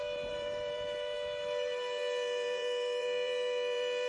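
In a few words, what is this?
siren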